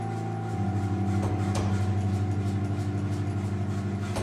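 Power hammer running with a steady mechanical hum and a fast, even beat as a red-hot bar is forged between its dies.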